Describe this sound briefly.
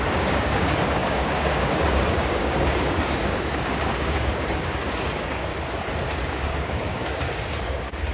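An R188 subway train running along a steel elevated structure.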